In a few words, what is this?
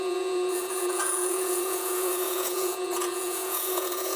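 wood lathe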